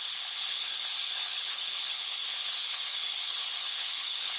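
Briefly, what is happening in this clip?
Handheld angle grinder cutting into a concrete wall, a loud, steady high whine with grinding rasp, chasing the recess and conduit groove for a light switch box.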